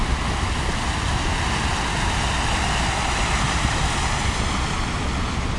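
A road vehicle passing at a distance: a tyre-and-engine hiss swells to a peak about three seconds in and then fades away.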